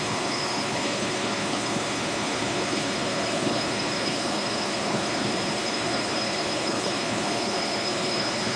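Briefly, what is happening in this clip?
Hoover DXA 48W3/1-80 front-loading washing machine on its final high-speed spin: a steady machine whine over a rushing hum from the motor and the fast-turning drum, unchanging throughout.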